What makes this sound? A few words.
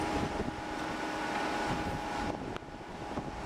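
crane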